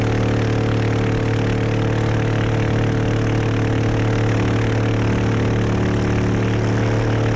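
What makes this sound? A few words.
boat engine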